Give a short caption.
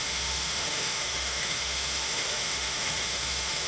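A motor-driven circular knitting machine built from 3D-printed parts running continuously.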